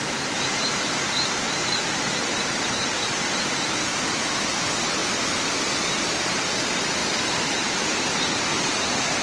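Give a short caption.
Volcanic hot-spring stream rushing and splashing over rocks in a steady, even rush.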